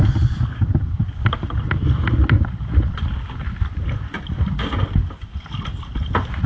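Low rumble of wind on the microphone aboard a small wooden fishing boat as a hooked fish is brought up alongside the hull, with a quick run of sharp clicks about one and a half seconds in and a single loud knock a little over four and a half seconds in.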